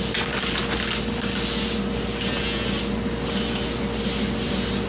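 Steady low electrical hum, with a few light crinkles and clicks of a plastic zip-top bag and sticker label being handled in the first second and a half, then faint strokes of a marker writing on the label.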